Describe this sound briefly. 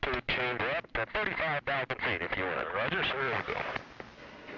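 Speech over an altitude-chamber intercom, thin and crackly and hard to make out, broken by frequent clicks.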